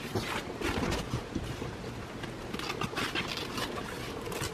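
Small scissors snipping through a paper napkin glued to a sheet of paper, with crisp paper crackle. It comes in short spells about half a second in and again about two and a half seconds in, with a few lighter snips near the end.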